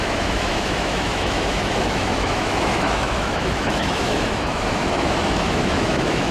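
Small sea waves breaking and washing up a sandy beach in a steady hiss of surf, with a low rumble of wind on the microphone.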